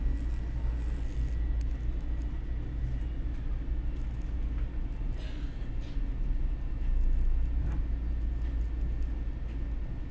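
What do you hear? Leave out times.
Metro-North M7 electric multiple-unit train running, heard from inside the passenger car.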